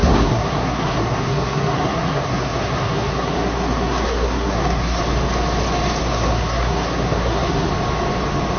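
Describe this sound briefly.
Steady hum of a stationary Meitetsu 6000 series electric train's on-board equipment and air conditioning, with two steady whining tones over a low drone.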